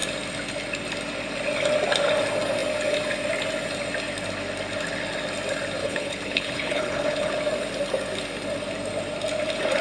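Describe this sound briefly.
Scuba divers breathing through regulators, heard underwater.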